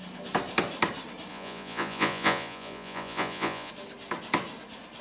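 Irregular sharp taps and clicks, about two or three a second, over a faint rubbing noise.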